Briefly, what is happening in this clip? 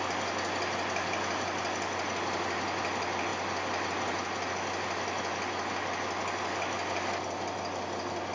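A diesel locomotive engine.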